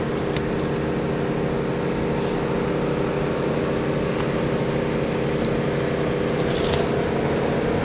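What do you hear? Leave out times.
A steady motor drone with several even tones runs throughout, the kind of hum an idling engine, generator or cooler fan makes, with a few light clicks and taps on top.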